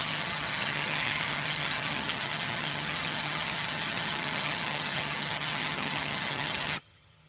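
Steady aircraft engine noise on an airfield with a high, even whine, cutting off suddenly near the end.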